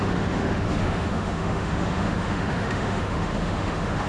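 Steady wind rush and water noise on an open boat: an even, unbroken hiss and rumble with no distinct events.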